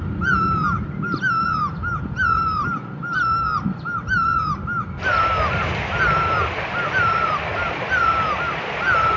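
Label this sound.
animal call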